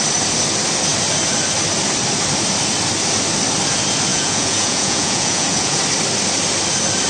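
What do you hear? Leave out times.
Codimag Viva 340 label printing press running steadily at speed: an even mechanical noise with a thin, steady high whine and a low hum that do not change.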